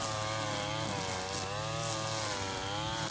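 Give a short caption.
Redmax two-stroke gas string trimmer running, its engine pitch rising and falling over and over as the throttle is worked while cutting grass, growing louder as it comes closer.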